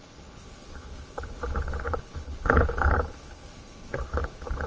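Mountain bike being walked down a rocky trail: bursts of rapid clicking and rattling with low knocks as the bike jolts over rocks, loudest about three seconds in.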